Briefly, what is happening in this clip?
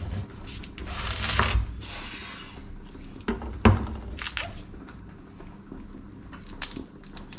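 An onion being peeled and cut on a wooden cutting board: the dry, papery skin crackles and rustles as it is pulled off, in irregular stretches.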